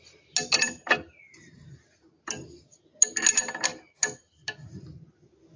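Steel ring spanner clinking against a brass tap's headgear nut as the headgear is tightened back into the tap body: a series of sharp metallic clicks, with a quick cluster of them about halfway through.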